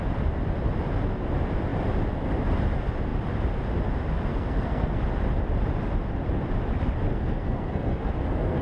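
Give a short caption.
Wind buffeting the bike-mounted camera's microphone during a fast road-bike descent: a loud, steady rushing roar that never lets up.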